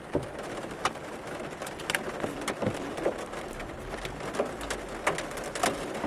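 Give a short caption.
Heavy rain drumming on a car's roof and windscreen, heard from inside the cabin as a dense patter of individual drop impacts.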